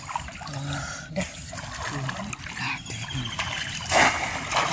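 River water splashing and trickling as people wade and a bamboo polo fish trap is plunged into the shallows, with a louder splash about four seconds in. Faint voices underneath.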